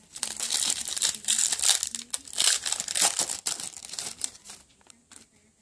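Gold foil wrapper of a Leaf Just baseball card pack being torn open and crinkled in the hands: a dense crackling for about four seconds, dying down near the end to a few light rustles as the cards are slid out.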